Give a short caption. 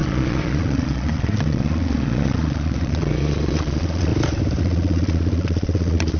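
Dirt bike engines revving up and down while riding.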